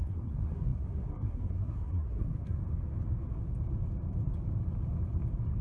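Steady low rumble of a car heard from inside its cabin: engine and road noise.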